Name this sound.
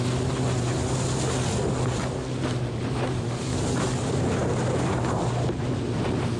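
electric boat motor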